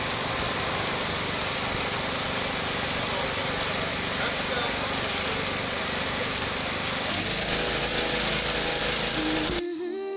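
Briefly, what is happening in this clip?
A small boat's quiet engine running with water moving around the hull.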